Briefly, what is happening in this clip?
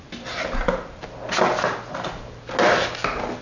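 Skateboard knocking and clacking on a concrete floor as it is handled and ridden.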